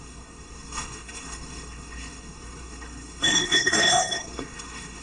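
Small metal brake-line hardware being handled: faint light taps, then a brief cluster of metallic clinks with a ringing tone about three and a half seconds in.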